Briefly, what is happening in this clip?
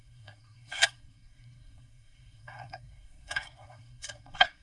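Irregular small clicks and taps of hands and a thread tool working thread on a rod held in a hand wrapper, over a steady low hum.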